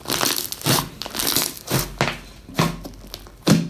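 Large mass of pink glue slime being stretched and pressed by hand, giving a run of crackling, crinkling squishes. There are about six bursts, the loudest a little before the end.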